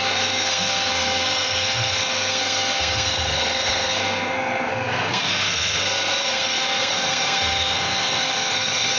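A hydraulic power pack, a 5 hp electric motor driving a 6 cc gear pump, running with the system pressurised to about 250 bar, together with an angle grinder grinding metal close by. The grinding hiss eases off for about a second near the middle, then carries on.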